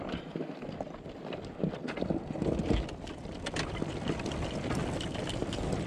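Quad bike riding over rough dirt ground, with wind buffeting the microphone and irregular knocks and rattles from the machine and the terrain.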